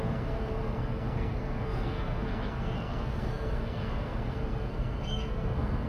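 Steady low rumble and hum of the ferry Pride of Rotterdam's machinery as the ship approaches, with one steady humming tone. A few short, high chirps sound over it, the clearest near the end.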